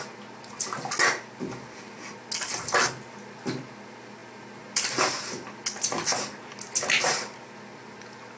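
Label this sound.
squirt bottle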